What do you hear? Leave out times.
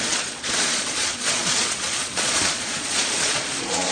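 Plastic rustling and crinkling as a pillow in clear plastic wrap is drawn out of a black plastic gift bag, in uneven bursts of handling.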